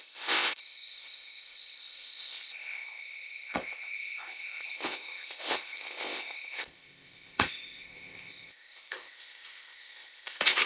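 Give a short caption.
Insects trilling steadily in high, thin tones, with scattered swishes, rustles and knocks from sweeping with a broom and handling bamboo and debris.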